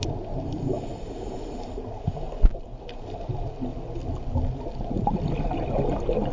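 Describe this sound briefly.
Underwater sound through a camera housing: a steady low rumble and gurgling of water.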